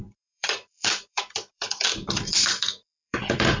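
Stiff clear plastic blister packaging being crinkled and pried open by hand: a string of irregular crackles and clicks, with the sharpest snap about two and a half seconds in.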